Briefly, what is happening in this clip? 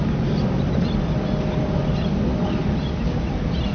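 Steady low rumble of shoreline ambience, with many scattered short, high bird calls and chirps.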